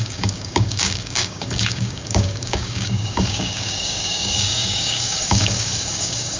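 Chopsticks clicking and knocking against a bowl while tossing wet, drained instant noodles in sauce, with soft wet stirring sounds. About three seconds in the clicks give way to a steady soft hiss for a couple of seconds.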